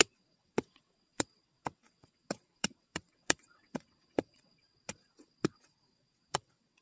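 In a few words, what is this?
digging tool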